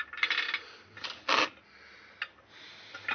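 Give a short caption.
The fixing of an underslung spare wheel carrier being screwed on by hand through the wheel's centre hole.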